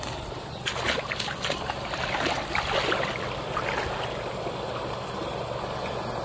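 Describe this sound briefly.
Shallow water trickling and gurgling at the outlet of a drain pipe.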